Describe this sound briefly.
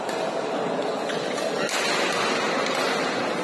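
Badminton racket strings hitting a feather shuttlecock back and forth in a fast doubles rally.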